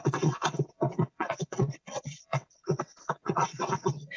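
Pestle grinding cloves, cubeb peppercorns and saffron in a small mortar: quick, irregular knocks and scrapes, several a second.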